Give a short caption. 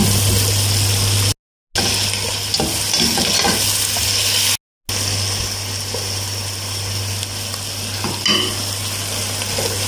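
Chopped onions and tomatoes sizzling as they fry in a pan, with a slotted spatula scraping and knocking against the pan as they are stirred. The sound drops out abruptly for short moments several times.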